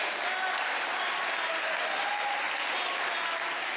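Congregation applauding steadily in a church sanctuary, with a few voices calling out over the clapping.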